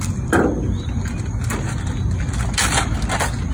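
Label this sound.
grill tongs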